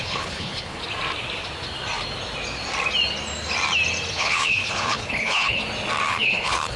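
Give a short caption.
Wild birds chirping and calling around a marsh over a steady outdoor hiss.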